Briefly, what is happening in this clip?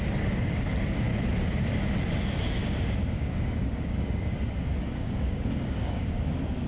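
Steady low rumble of a Hokkaido Shinkansen train running at speed, heard inside the passenger car.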